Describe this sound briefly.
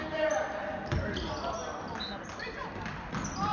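Basketball bouncing and knocking on a hardwood gym court, mixed with the jumbled chatter of spectators, all echoing in a large gym.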